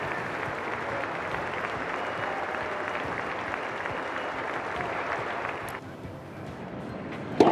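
Tennis stadium crowd applauding, a steady dense clapping that drops away suddenly about five and a half seconds in, followed by a sharp knock near the end.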